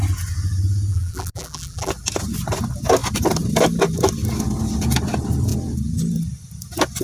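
Wood fire in a traditional tungku stove crackling under a pot of rice, with sharp irregular pops and clicks over a low steady rumble.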